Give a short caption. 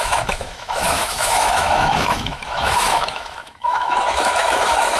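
WLtoys 144001 RC buggy's brushed electric motor and drivetrain whining in bursts as the throttle is worked, heard from a camera mounted on the car, with the chassis rattling and tyres churning over rough leaf-strewn ground. The whine cuts out briefly several times when the throttle is let off.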